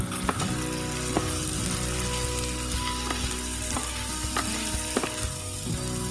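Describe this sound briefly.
Mee sua noodles, bean sprouts and vegetables stir-frying in a hot pan: a steady sizzle, with a wooden spatula knocking and scraping against the pan now and then as it tosses the food.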